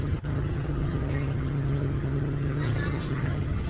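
City street traffic: a steady low rumble of idling and passing cars, with indistinct voices briefly heard in the middle and near the end.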